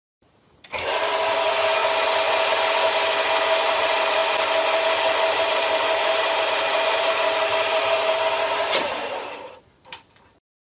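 Myford ML7 lathe running at its top spindle speed of 1175 rpm with the power feed engaged at a high feed rate: a steady gear whine and rattle, extra noisy at this speed and feed. It starts about half a second in, then a sharp click about eight and a half seconds in and the machine runs down.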